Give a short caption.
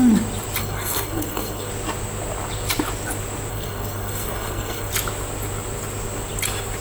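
Metal spoon and fork clinking and scraping on a plate in scattered sharp clicks.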